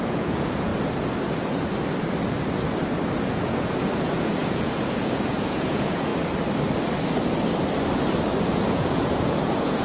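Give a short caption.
Pacific Ocean surf breaking and washing up a sandy beach, a steady rush of waves with no single loud event.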